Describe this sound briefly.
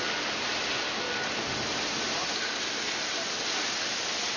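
Rotary wagon tippler turning a loaded iron ore wagon over, with a steady, loud rushing noise of ore pouring out of the tipped wagon.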